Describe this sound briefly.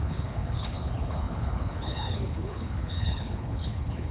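Small birds chirping in quick runs of short, high calls over a steady low rumble.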